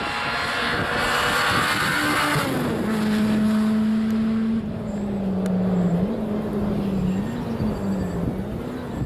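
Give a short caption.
A rally car's engine revving hard as the car comes through the stage.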